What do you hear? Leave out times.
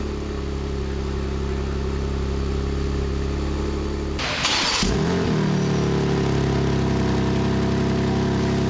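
BMW G82 M4 Competition's S58 3.0-litre twin-turbo inline-six running through an Akrapovic Evolution titanium exhaust. It starts with a flare and settles to a high idle.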